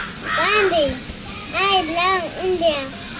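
A young child speaking in short phrases in a high voice, reciting lines.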